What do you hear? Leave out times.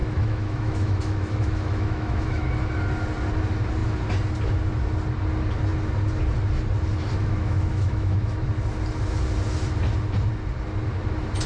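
Diesel railcar running along the track, heard from the driver's cab: a steady low rumble of engine and wheels with a held hum, and scattered clicks from the rails.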